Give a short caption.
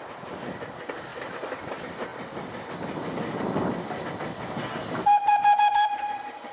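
Small steam tank engine running with steady chuffing and rail noise.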